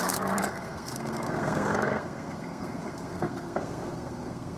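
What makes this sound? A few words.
traffic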